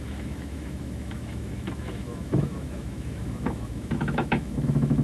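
Fishing boat's engine running steadily, with a few short knocks and clanks of gear on deck. A louder low drone comes in near the end.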